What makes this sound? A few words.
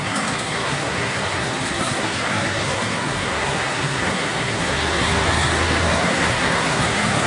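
rushing water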